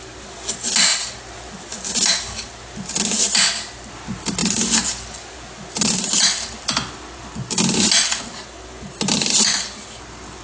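Kitchen knife slicing through an onion and knocking on the cutting board, one cut about every second or so at an uneven pace.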